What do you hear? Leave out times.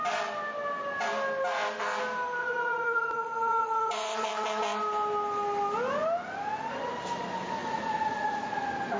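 Fire apparatus mechanical siren.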